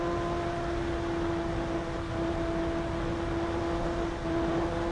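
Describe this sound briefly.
A radio-controlled model airplane's motor and propeller heard from on board in flight, running at a steady high pitch.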